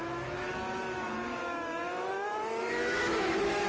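Road-racing motorcycle engine at high revs coming up the road, its pitch sagging then climbing again, and loudest near the end as the bike comes past close by.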